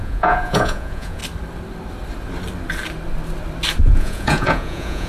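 Cast iron cookware being handled: a few sharp metal clanks and knocks as the lid comes off and the pan is lifted from the grill grate, with a heavy low thump about four seconds in followed by two more clanks.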